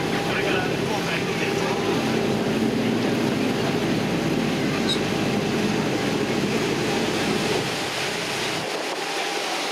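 Sightseeing boat's engine running steadily under way, a constant hum with water noise. Its deepest rumble drops away near the end.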